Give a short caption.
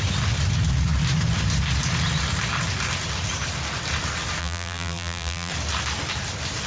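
Steady rain falling on a wet yard and its tin roofs, with many separate drops heard through the hiss.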